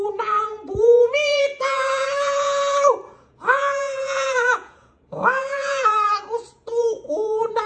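A female singer belts long, high held notes with vibrato, about a second each, with short vocal runs and quick breaths between them. This is the climax of a pop ballad sung live, heard played back through a computer's speakers.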